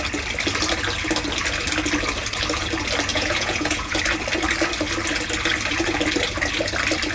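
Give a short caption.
Water running and splashing steadily into a plastic koi tub, an unbroken flow with fine splashing over it.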